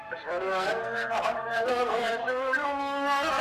muezzins istanbul - Istanbul, muezzins
choir of the muezzins of istanbul, evening prayer, may 2003. - project: "hasenbrot - a private sound diary"